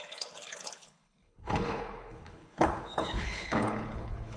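Water poured from a bottle into a metal cooking pot, splashing and ringing, for about the first second. After a brief gap, louder rumbling handling noise follows, with several sharp knocks, the loudest about three seconds in.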